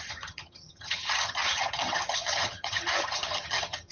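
Pokémon trading cards and elite trainer box contents being handled: quick, crisp rustles and clicks of card and packaging, pausing briefly about half a second in.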